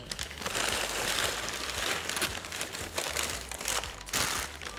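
White packing paper crumpling and rustling as ceramic dishes are unwrapped, with a few sharp knocks near the end.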